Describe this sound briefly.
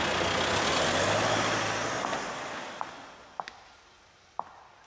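Street traffic: a passing vehicle's engine and road noise swells.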